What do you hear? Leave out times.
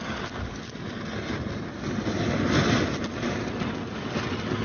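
A chakri (ground-spinner firecracker) burning inside the rear of a toy car, hissing steadily as it spews sparks and flame.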